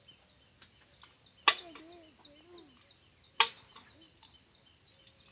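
Two sharp clicks about two seconds apart from a hand-held manual jab seeder being worked into the soil, with faint bird chirps behind.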